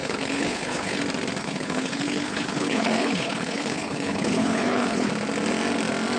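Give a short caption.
Racing mini bike engine running just after being started with a handheld starter, held at a fast idle and later revved up and down again and again.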